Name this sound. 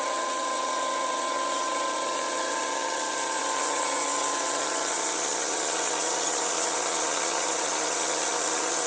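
air compressor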